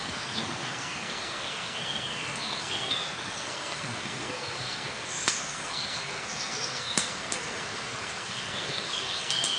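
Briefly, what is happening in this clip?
Forest ambience: small birds chirping on and off over a steady background hiss, with a few sharp snaps or clicks.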